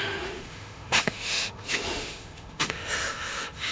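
A person breathing close to the microphone, with a few light knocks, about one and two-thirds of the way in, from the phone being handled.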